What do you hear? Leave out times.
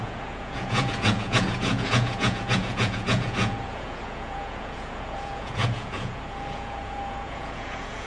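Lemon rubbed up and down a stainless steel flat grater to grate off the zest.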